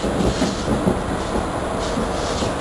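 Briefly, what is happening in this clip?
Passenger train running along the track, heard from an open coach window: steady rolling noise.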